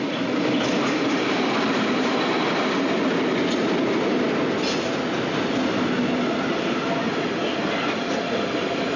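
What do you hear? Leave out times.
Freight train of loaded tank wagons rolling past close by: a steady, loud rumble of wheels on the rails, broken by a few sharp clicks at irregular intervals.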